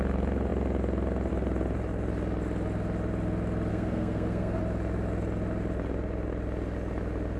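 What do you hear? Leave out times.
2021 Honda Africa Twin 1100 DCT's parallel-twin engine on the move through its stock exhaust.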